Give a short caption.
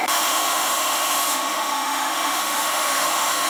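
Wood chisel splitting chips off a turned wooden sphere.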